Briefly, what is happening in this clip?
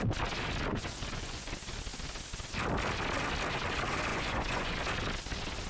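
Loud, harsh crackling noise of heavily distorted, clipped audio.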